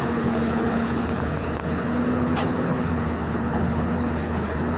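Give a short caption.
Hyundai 220-9S crawler excavator working: its diesel engine runs steadily, with a tone that comes and goes as the hydraulics take load. Now and then a stone knocks sharply.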